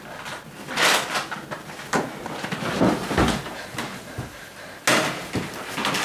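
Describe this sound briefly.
Irregular knocks, bumps and rustles of people moving about and handling things at close range.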